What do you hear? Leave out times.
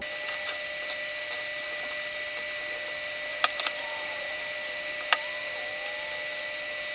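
A steady high whine and hiss, with scattered sharp clicks, knocks and a few short squeaks of glue-up handling: a glue bottle and wood biscuits being worked into oak boards.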